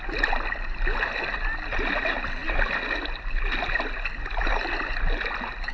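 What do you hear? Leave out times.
Shallow sea water sloshing and splashing around someone wading, in irregular splashes throughout.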